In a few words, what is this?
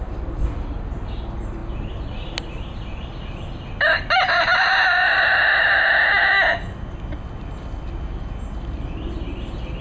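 rooster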